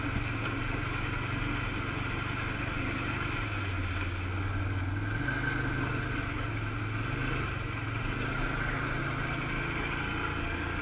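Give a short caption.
Can-Am Outlander 1000 XT ATV's V-twin engine running under way, its pitch stepping up and down with the throttle several times.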